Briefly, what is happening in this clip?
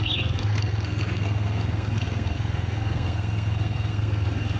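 Motorcycle engine running steadily at low speed along the lane, a constant low hum.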